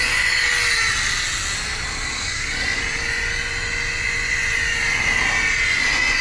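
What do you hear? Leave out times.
Electric motor and propeller of a FlyZone PlayMate micro RC airplane whining as it flies, the pitch rising and falling in arcs as the plane circles past.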